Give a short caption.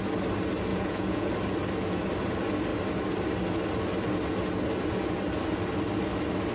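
A steady mechanical hum with several low droning tones that hold unchanged throughout.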